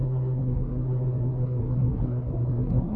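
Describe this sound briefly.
Volkswagen Golf Mk8 1.4 TSI cruising at highway speed, heard from inside the cabin: a steady engine drone over road and wind rumble, its pitch easing slightly downward as the car slows.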